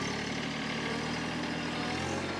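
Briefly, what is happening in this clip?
Small three-cylinder diesel engine of a TYM T264 compact tractor running steadily.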